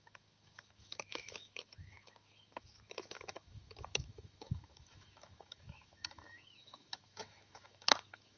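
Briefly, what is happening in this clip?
A dog chewing on a green plastic object: irregular sharp crunches and crackles of plastic between its teeth.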